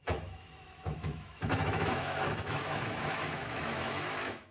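Makita cordless impact driver sinking a screw through a kitchen cabinet into the wall. It starts with a short burst, runs softer for about a second, then drives hard for about three seconds and stops shortly before the end.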